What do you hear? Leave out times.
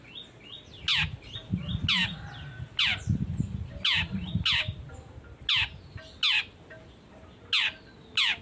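Long-tailed shrike calling.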